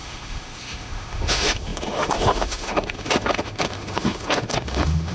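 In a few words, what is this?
cordless drill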